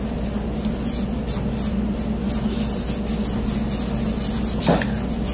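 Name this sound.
marker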